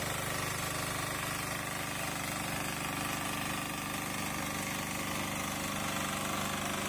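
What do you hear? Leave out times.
Kisankraft 406D power tiller running steadily at working speed, its rotary tines churning soil.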